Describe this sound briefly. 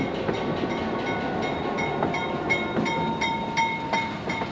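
Passenger excursion train rolling past, its wheels clicking rhythmically over the rail joints under a continuous rumble.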